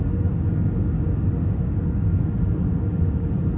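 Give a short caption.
Airbus A319 cabin noise in flight on approach, heard from a window seat over the wing: the steady rush of the engines and airflow.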